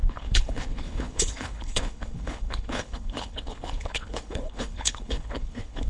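Chewing a bite of fried khinkali: a steady run of small crunches and wet mouth clicks.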